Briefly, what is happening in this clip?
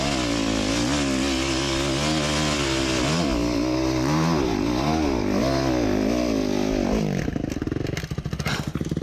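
Yamaha enduro dirt bike engine, revving up and down again and again as the bike is ridden over rough ground.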